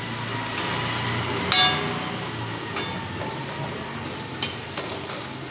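Luchi frying in hot oil in a metal karahi: a steady sizzle, with several metal clinks of a slotted spoon against the pan as the bread is pressed and turned, the loudest about one and a half seconds in.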